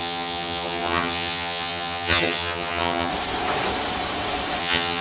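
Artichokes braising in white wine and stock in a copper saucepan on a gas burner, giving a steady simmering hiss. A single metallic clink about two and a half seconds in, with a few fainter ticks.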